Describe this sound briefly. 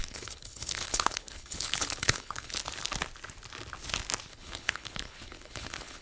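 Hands crushing dyed Chalklate gym chalk blocks: a continuous crunching and crumbling of chalk and powder, with several sharp snaps.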